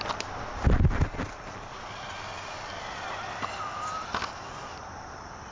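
A low thump about a second in, then the faint whine of a Redcat RC rock crawler's electric motor and drivetrain, its pitch shifting as it drives. Two sharp clicks come about midway.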